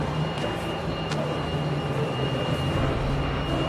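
Steady rumble of a ship under way, with wind noise on a camcorder microphone on deck. A thin, constant high whine runs through it.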